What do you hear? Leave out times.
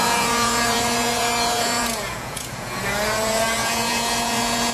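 Handheld electric heat gun running steadily, its fan motor giving a constant whine over the rush of blown air.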